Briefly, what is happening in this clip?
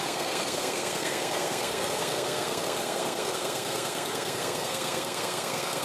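Harley-Davidson CVO Softail Convertible's Twin Cam 110 V-twin engine idling steadily, with a fast, even pulsing.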